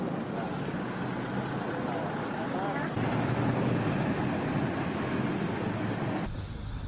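Outdoor street ambience: steady road traffic noise mixed with the faint chatter of people walking past. The background changes abruptly about three and six seconds in.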